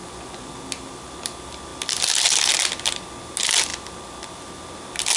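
Plastic packaging crinkling and rustling as it is handled, in a few short bursts; the longest and loudest lasts about a second near the middle, with a shorter one just after.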